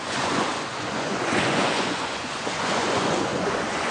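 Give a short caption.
East Sea surf breaking on the beach and washing back.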